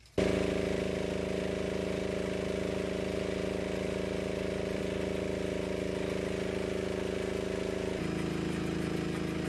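A metal click from hose couplings, then the Hatz diesel power pack comes in abruptly and runs steadily, its tone shifting slightly near the end.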